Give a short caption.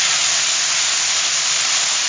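Crushed boiled potatoes and red onion sizzling in hot oil in a frying pan.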